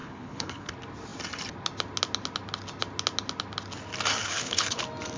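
Quick, irregular run of light clicks and taps, several a second, densest in the middle.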